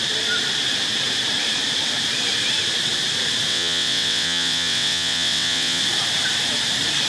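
Steady, high-pitched drone of an insect chorus.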